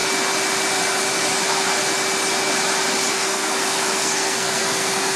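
An electric motor running steadily: an even rushing hiss with a constant hum.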